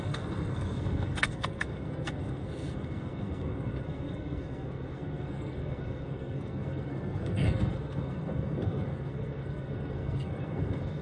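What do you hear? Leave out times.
Car driving, heard from inside the cabin: steady engine and road noise.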